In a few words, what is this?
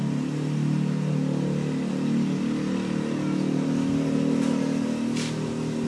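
engine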